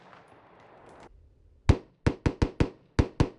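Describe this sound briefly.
AR-15 rifle with an Armalite tunable muzzle brake, firing semi-automatic.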